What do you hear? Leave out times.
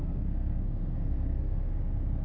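Straight-piped Kenworth C500's Cummins diesel engine running, heard from inside the cab.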